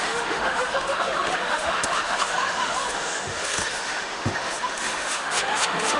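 Studio audience laughing steadily throughout.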